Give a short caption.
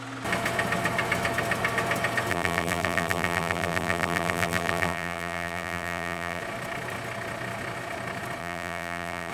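Metal lathe running under power with a steady hum and a fast, even rattle.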